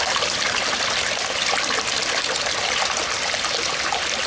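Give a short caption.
Water of a small rocky creek trickling and running over rocks, a steady even rush.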